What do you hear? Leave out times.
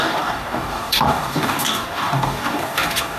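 Small knocks and clicks of red plastic cups and takeout boxes handled and set down on a wooden table.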